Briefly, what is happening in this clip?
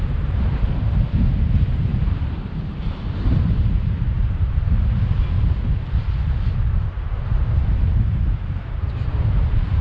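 Airflow buffeting the microphone of a camera carried in flight on a tandem paraglider: a loud, steady rumble of wind noise.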